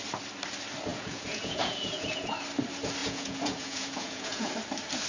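Young bearded collie puppies squeaking and whining: a high squeaky whimper that rises and falls about a second in, then a low drawn-out whine, over steady rustling and scratching on newspaper bedding.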